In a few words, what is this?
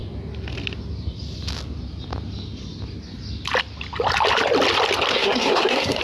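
water splashing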